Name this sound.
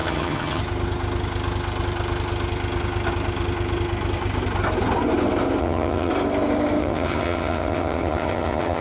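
tractor engine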